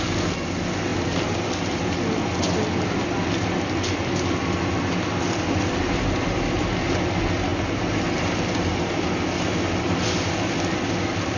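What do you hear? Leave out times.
Leafy greens cooking in a hot wok: a steady sizzle with a low hum under it. A plastic spatula clicks and scrapes against the wok a few times.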